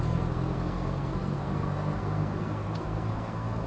Stalos, Crete, morning bell
morning church bell